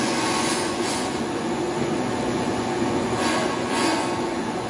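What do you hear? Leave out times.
Plastic film blowing machine running: a steady mechanical drone, with short bursts of hiss a few times.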